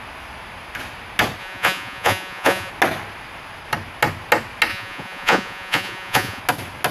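A hammer driving nails into wood: sharp blows about two to three half a second in three runs with short pauses between, starting a little under one and a half seconds in.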